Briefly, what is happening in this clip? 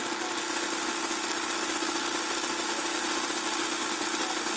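Electric sewing machine stitching free-hand embroidery, running fast and steadily with a high whine.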